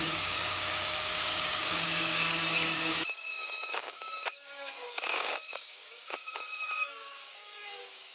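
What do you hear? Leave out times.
Angle grinder with a diamond blade cutting into a fiber-cement (Hardiflex) ceiling board.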